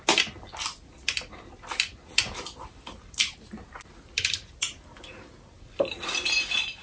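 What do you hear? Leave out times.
Close-up eating sounds: short wet smacks and clicks of someone chewing noodles, with utensils clinking against a glass bowl.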